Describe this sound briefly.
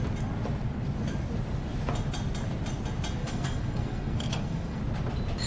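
Steady low rumble of kitchen background noise.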